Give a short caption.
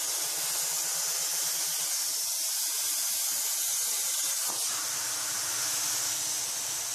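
Hypertherm plasma torch on a Torchmate CNC table cutting quarter-inch mild steel with 45 amp shielded consumables: a loud, steady hiss.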